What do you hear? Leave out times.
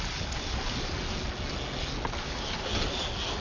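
Steady wind rumbling on the microphone, mixed with the noise of a boat at sea and the water around it, with a couple of faint ticks.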